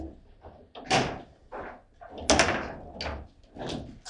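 Table football play: a series of hard knocks as the plastic figures strike the ball and the rods bang against the table, the two loudest about a second and two and a half seconds in.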